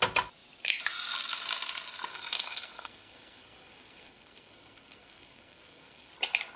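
An egg cracked against the rim of a frying pan with a few sharp taps, then eggs sizzling in the hot pan, loud at first and settling to a soft steady sizzle. Two sharp taps near the end.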